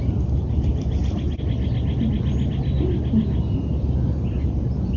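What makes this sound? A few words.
bird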